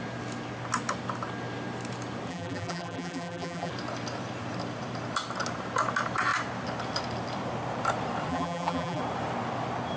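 Metal C-clamps and wooden boards clicking and knocking together as the clamps are fitted over a board laid across a clamped cedar panel. A few light clicks come about half a second in, and a quick run of sharper clicks and knocks comes about five and a half seconds in.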